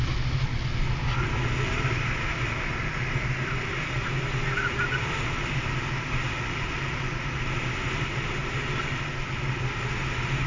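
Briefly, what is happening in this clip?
Steady rush of wind over the camera microphone of a paraglider in flight.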